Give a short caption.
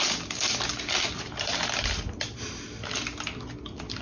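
Plastic candy bag crinkling as it is handled, with many small rustles and crackles.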